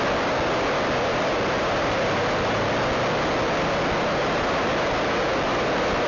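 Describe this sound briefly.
Flooded river in spate, fast brown water rushing past trees and over the banks: a very loud, steady rushing noise without a break.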